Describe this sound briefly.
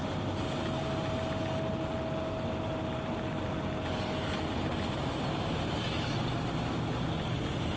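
Steady running noise of a road vehicle from inside its cabin: engine and road noise.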